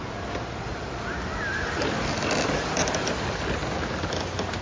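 Steady roar of a busy exhibition hall, with faint distant voices and a few light clicks near the middle.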